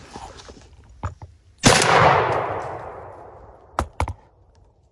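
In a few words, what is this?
gunshot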